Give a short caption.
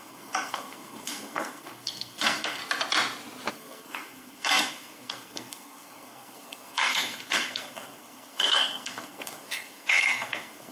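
Large Duplo-compatible plastic building blocks, gear wheels and hubs being handled and snapped together: irregular clicks and plastic clatter.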